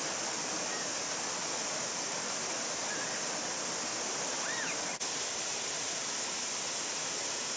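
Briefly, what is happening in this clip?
Small waterfall pouring over rock ledges into a shallow stream: a steady rushing splash of falling water.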